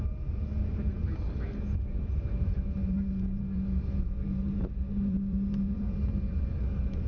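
Cabin noise inside an Embraer E190 rolling out on the runway after touchdown: a loud, steady low rumble of the jet's engines and wheels, with a steady hum in it.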